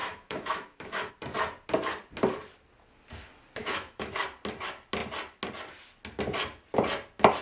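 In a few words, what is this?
hand plane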